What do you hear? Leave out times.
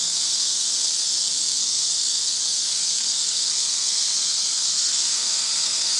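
Steady, high-pitched insect drone, like a summer insect chorus.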